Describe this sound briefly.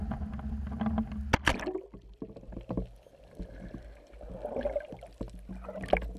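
A camera in its waterproof housing going from open air into the sea.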